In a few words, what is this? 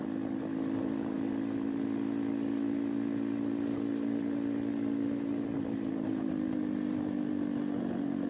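motorcycle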